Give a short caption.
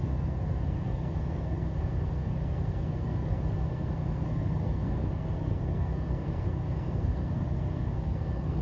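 Steady in-cab drone of a truck's engine with road noise while cruising at highway speed on wet pavement, unchanging throughout.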